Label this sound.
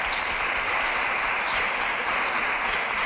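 audience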